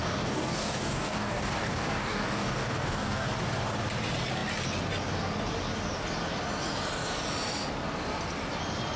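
A steady low motor hum, with a few light clinks of a metal spoon against a steel tray.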